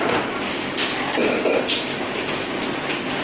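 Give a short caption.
Spilled water trickling and dripping on a cloth-covered table, faint and steady.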